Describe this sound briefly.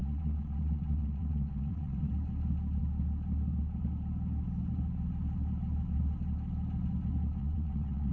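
BMW M3 engine idling steadily, a low running note with a slight flutter, at an idle the owner calls not perfect.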